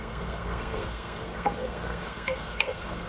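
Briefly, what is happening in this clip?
Chicken pieces cooking in sauce in a metal wok, with a steady hiss under a wooden spatula that stirs, scrapes and knocks against the pan several times.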